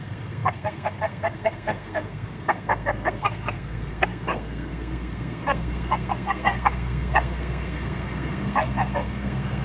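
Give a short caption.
Rooster clucking in short quick runs of notes again and again.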